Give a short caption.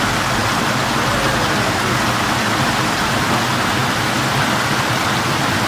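Small stream rushing steadily over stones and low cascades.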